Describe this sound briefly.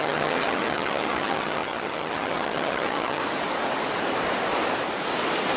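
Bright Angel Creek's fast white water rushing over rocks in a steady, unbroken hiss.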